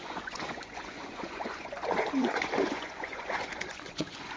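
Fish thrashing in a hand-hauled net in shallow pond water: a rapid, irregular run of splashes and slaps against sloshing water, busiest about one and a half seconds in.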